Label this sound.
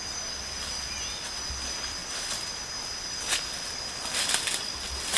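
footsteps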